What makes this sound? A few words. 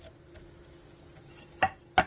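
carving tool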